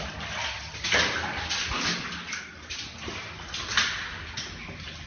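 Water splashing and sloshing in irregular surges, with one sharper splash about four seconds in.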